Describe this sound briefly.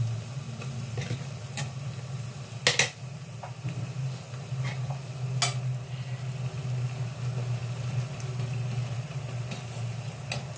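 Banana turon frying in oil in a stainless steel saucepan, a steady sizzle over a low hum, broken by a dozen or so sharp clicks of a metal fork knocking against the pot as the rolls are turned.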